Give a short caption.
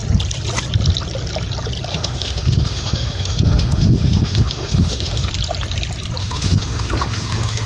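Water trickling steadily along a shallow ditch between grassy field plots.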